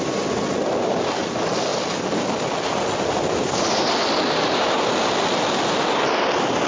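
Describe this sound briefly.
Motorboat under way at speed: a steady loud rush of wind buffeting the microphone and water streaming off the hull.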